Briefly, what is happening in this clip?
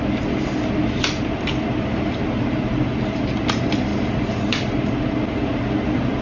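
Steady mechanical hum of a ceiling fan running, with a few sharp clicks from a tripod's legs and locks being handled and extended.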